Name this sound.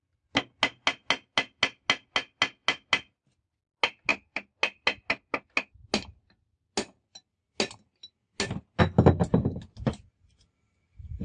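hammer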